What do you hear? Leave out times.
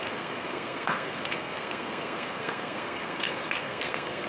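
Back bacon sizzling in a ridged grill pan: a steady hiss of frying fat with scattered sharp pops and crackles, a few of them louder.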